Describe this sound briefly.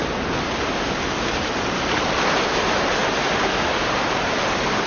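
Breaking surf and strong wind, with wind buffeting the microphone.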